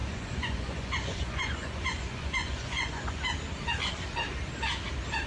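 An animal calling faintly: short pitched notes, each falling slightly, repeated in a steady series about twice a second.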